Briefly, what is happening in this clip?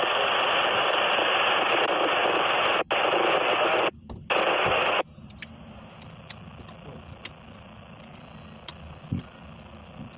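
Radio static: a loud, even hiss with a narrow, tinny range, broken by two brief dropouts.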